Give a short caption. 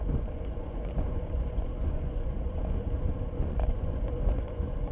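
Wind rushing over a bicycle-mounted camera's microphone with road and tyre rumble as the bike rides at speed, a faint steady hum underneath.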